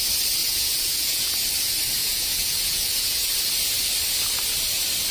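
Steady outdoor background hiss, high and even, over a low fluctuating rumble.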